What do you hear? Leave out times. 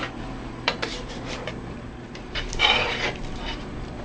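A palette knife scrapes pigment paste across a glass slab in a few short strokes.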